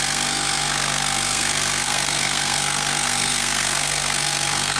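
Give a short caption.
Milwaukee M12 brushed 12-volt impact driver hammering steadily without a break in reverse, backing a long lag screw out of a log.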